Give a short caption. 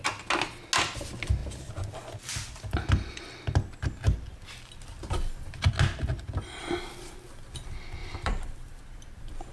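Ratchet wrench clicking in quick runs as the 13 mm nuts holding a clutch master cylinder to the firewall are worked loose, with scattered metal clinks and knocks of tools.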